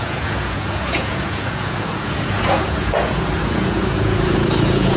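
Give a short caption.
A few sharp metal clicks from a hand tool working on a disassembled motorbike engine.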